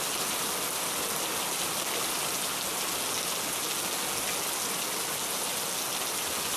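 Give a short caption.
Heavy rain falling steadily: an even, unbroken hiss with a few faint sharper drop ticks here and there.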